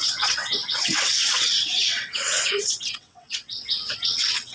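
Small birds chirping in quick runs of short high notes, several a second, breaking off about three seconds in and starting again shortly after.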